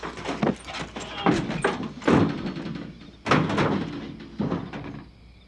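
Hurried footsteps, then the corrugated sheet-metal door of an outhouse being pulled open and banged shut, with knocks and rattles. The loudest bang comes about three and a half seconds in, and the noise dies away about a second before the end.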